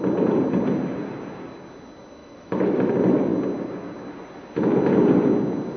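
Aerial firework shells bursting about 1.3 km away: three sudden booms, roughly two seconds apart, each followed by a rolling rumble that dies away over a second or two.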